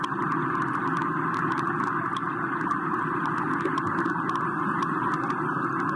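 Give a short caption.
Steady rumble of swimming pool water heard underwater, with scattered faint clicks.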